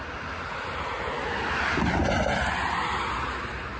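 A car passes along the street, its tyre and engine noise swelling to a peak about halfway through and then fading, with a few low thumps as it goes by.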